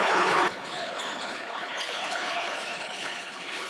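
Basketball game in a gym: loud crowd noise cuts off abruptly less than a second in. After it come quieter crowd voices and a basketball bouncing on the hardwood court, with scattered short clicks.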